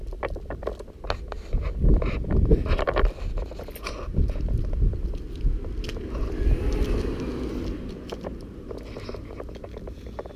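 Uneven low rumble of wind and handling noise on a handheld camera's microphone, with scattered clicks and scrapes. It is heaviest a couple of seconds in and again around the middle.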